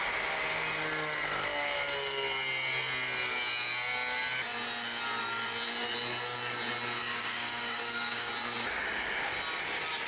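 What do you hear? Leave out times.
Small cut-off tool's abrasive wheel cutting rusted sheet steel, running loud and steady with its pitch wavering as the wheel bites.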